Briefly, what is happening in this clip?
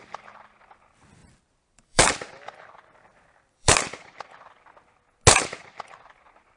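Ruger PC Carbine 9mm semi-auto rifle fired in slow, deliberate single shots.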